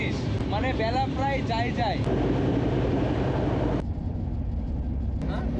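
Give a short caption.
Wind rushing over the microphone and the steady rumble of a moving passenger train, recorded out of the open side of the coach at speed.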